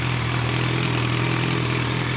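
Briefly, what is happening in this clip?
2009 Yamaha FZ1's inline-four engine idling steadily through a full Micron aftermarket exhaust with Micron headers.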